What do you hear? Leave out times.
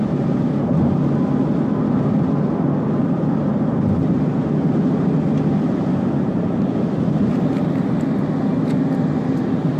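Steady engine and road drone of a car driving, heard from inside the cabin.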